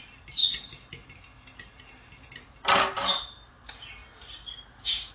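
A metal fork clinking against a ceramic bowl as eggs are beaten, in quick light ticks over the first second. Then two louder brief sounds, about three and five seconds in.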